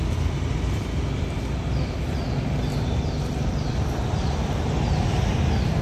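Steady low outdoor rumble. From about two seconds in, a string of short, high, falling chirps repeats about two to three times a second.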